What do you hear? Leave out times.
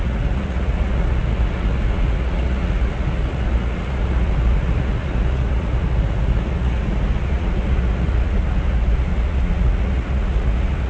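Small car's interior cruising noise at motorway speed: a steady low rumble of engine and tyres on the road, with a hiss of wind over the body.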